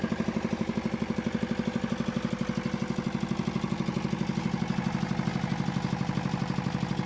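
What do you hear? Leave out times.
Two-cylinder diesel generator engine running steadily, with a rapid, even firing beat.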